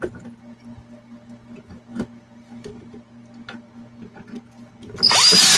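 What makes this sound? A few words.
cordless drill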